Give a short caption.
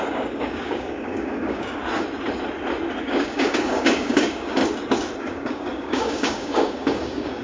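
Moving passenger train heard from inside the coach by the window: a steady running rumble.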